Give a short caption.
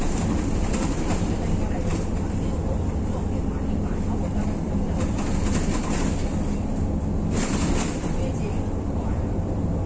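Inside a city bus driving at speed: a steady engine drone and road rumble fill the cabin, with a few brief swells of louder hiss.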